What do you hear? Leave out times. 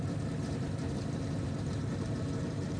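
Stock car V8 engines running steadily at a constant pitch, loud and even throughout.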